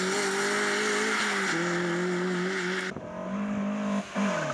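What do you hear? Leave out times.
Lada rally car's four-cylinder engine revved hard, its pitch rising and falling as the car slides through the course, with tyres skidding on the loose surface.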